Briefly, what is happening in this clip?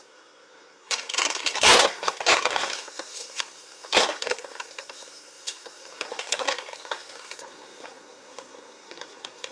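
Kitchen cooking sounds.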